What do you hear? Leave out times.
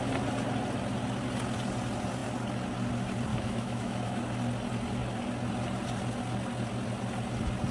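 Ripe plantain slices frying in shallow oil in a nonstick pan, a steady sizzle under a constant low hum.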